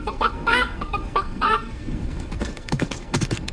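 Short, pitched animal-like calls with a wavering pitch, several a second, for about the first half; from about halfway, a quick, uneven run of sharp clicks or taps.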